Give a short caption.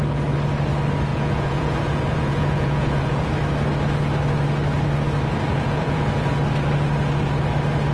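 Engine of a vehicle ferry running steadily under way.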